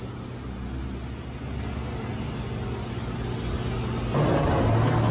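A steady low mechanical rumble. About three-quarters of the way through, it gives way abruptly to a louder rushing noise of wind buffeting the microphone.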